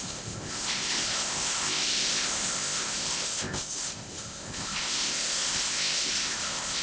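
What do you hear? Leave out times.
Fiber laser cutting machine cutting sheet steel, its cutting gas hissing loudly and steadily from the heads.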